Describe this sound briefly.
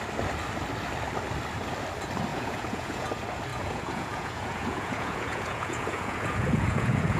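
Water sloshing and splashing as a herd of water buffalo wades through shallow floodwater, a steady busy wash of sound.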